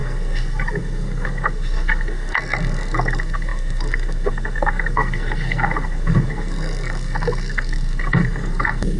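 Water slapping and knocking against a small boat's hull in irregular short knocks and clicks over a low steady hum, with two sharper knocks about two and a half and eight seconds in.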